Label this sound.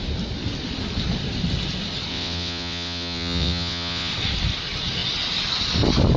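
rain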